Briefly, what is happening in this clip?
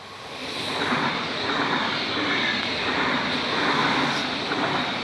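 Red electric regional multiple-unit train passing close by at speed, its wheels clattering in a regular rhythm over the rails.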